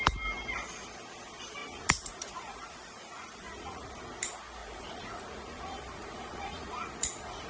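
Small metal nail clipper clicking as it is handled and worked: four sharp clicks spread through, the loudest about half a second and one and a half seconds in, over a low steady background hum.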